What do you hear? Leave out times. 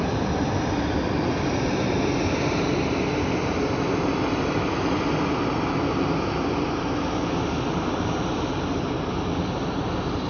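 Jet engines of a Boeing 737-300 (CFM56-3 turbofans) as the airliner moves along the runway past the listener.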